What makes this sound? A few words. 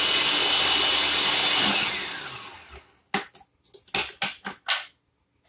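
food processor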